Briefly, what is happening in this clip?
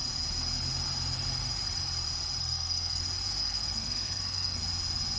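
Off-road jeep engines on a dirt trail.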